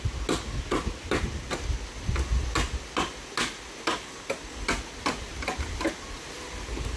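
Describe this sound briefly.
Machete chopping at bamboo poles.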